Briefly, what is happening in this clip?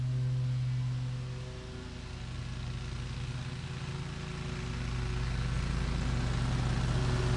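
Toro Grandstand stand-on mower's engine running steadily while mowing.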